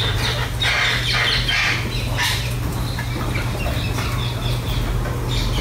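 A flock of green parrots calling faintly in short chirps, thickest about one to two and a half seconds in, over a steady low hum.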